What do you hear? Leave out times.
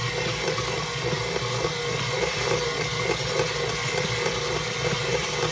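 Electric stand mixer motor running steadily under load as its dough hook kneads a sticky bread dough in a stainless steel bowl.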